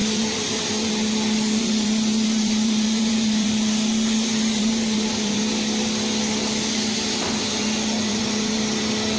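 CNC router machinery running: a steady hum with an even hiss over it.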